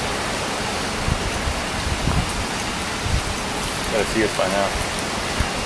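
Steady low outdoor hiss on a body-worn camera microphone, with a few faint low knocks in the first half and a distant voice speaking briefly about three and a half seconds in.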